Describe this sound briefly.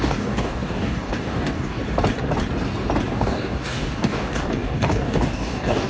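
Wooden passenger coaches rolling past close by, their wheels clicking and knocking over the rail joints in a steady, uneven clickety-clack over the rumble of the train.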